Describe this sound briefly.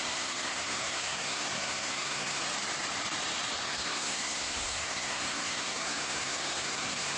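Small waterfall, not flowing much, falling steadily into its rocky plunge pool: an even, unbroken rush of water.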